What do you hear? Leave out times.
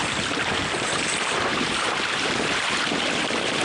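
Wind buffeting a boat-mounted camera's microphone over the rush and splash of water along the hulls of a Weta trimaran sailing fast.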